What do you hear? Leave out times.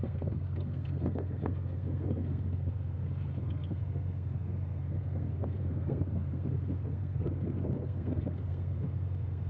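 Wind buffeting the microphone over a steady low rumble.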